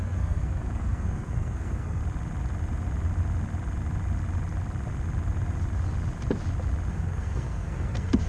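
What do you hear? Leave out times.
A steady low rumble.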